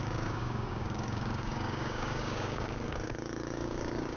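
Yamaha Majesty C big scooter's single-cylinder engine running steadily under way, close and loud, with an exhaust leak at the muffler that the rider says makes it noisy and needs tightening up. A few short clicks about three seconds in.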